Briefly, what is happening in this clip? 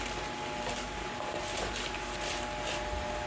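A cardboard shipping box and plastic air-cushion packaging being handled during unpacking: scattered rustles, crinkles and light scrapes as the contents are lifted out.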